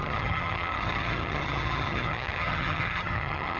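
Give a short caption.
Dirt bike engine ridden hard, its pitch climbing and falling several times as the throttle is opened and closed through the gears.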